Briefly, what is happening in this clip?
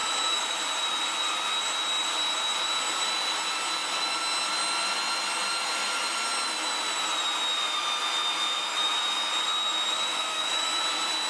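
Electric meat grinder switched on and running steadily, mincing boiled pork hock and blanched pork liver with egg through its finest 3 mm plate.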